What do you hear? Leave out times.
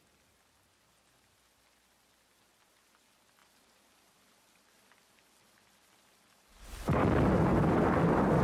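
Recorded thunderstorm on a soundtrack: a faint hiss of rain.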